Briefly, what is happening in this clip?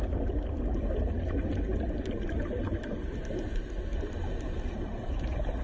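Underwater recording: a steady low rumble with the bubbling of a scuba diver's exhaled breath from the regulator.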